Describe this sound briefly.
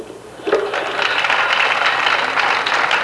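Crowd applauding at the close of a speech.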